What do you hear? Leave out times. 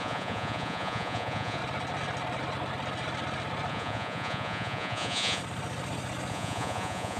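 Engine of a homemade circular sawmill running steadily while its large blade saws a mahogany log.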